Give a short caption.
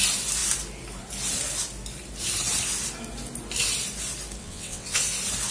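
Hands kneading and rubbing a crumbly rice-flour dough of mashed jackfruit seeds and fenugreek leaves in a stainless steel bowl.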